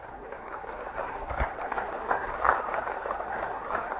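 Audience applauding, a steady patter of many hands clapping that starts suddenly and stays fairly soft.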